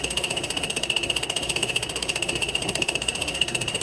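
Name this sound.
Stirling engine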